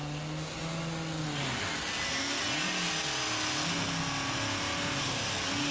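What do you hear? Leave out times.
Drag car doing a burnout.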